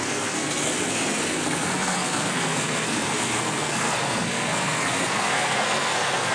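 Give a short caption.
A full field of IMCA Northern SportMod dirt-track race cars running hard together as a pack, many V8 engines at high revs blending into one loud, steady drone.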